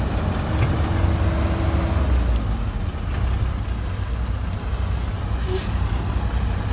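Heavy construction machinery's diesel engine running steadily with a low rumble, with a few light knocks and clatters over it.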